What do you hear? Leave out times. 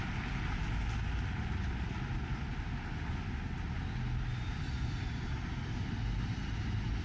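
City street noise heard while walking: a steady low rumble of traffic mixed with wind on the microphone.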